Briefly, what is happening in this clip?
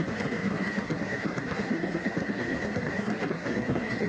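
Steam train on the move, hauled by Maunsell Q class 0-6-0 locomotive 30541 and heard from close by on board: a steady rush of wheel and rail noise with clickety-clack and a thin, steady high ring.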